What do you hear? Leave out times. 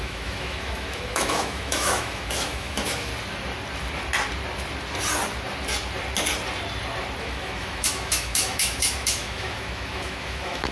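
Steel kitchen utensils clinking.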